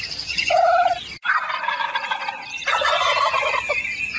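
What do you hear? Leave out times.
Domestic turkeys calling: gobbles mixed with overlapping chirping calls.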